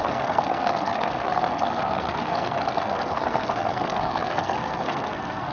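Thick red curry bubbling and sizzling in a hot black stone pot, a steady dense crackle of tiny pops.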